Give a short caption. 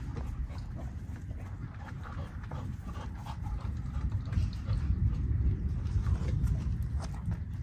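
American bully dogs moving about on grass, panting.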